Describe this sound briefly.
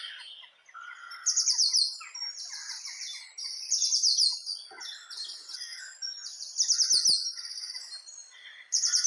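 A songbird singing.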